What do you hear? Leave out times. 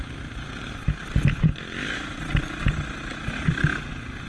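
Dirt bike engine running under way, its pitch rising and falling as the throttle is worked, with bursts of loud thumps and rattles as the bike rides over bumps on a rough trail.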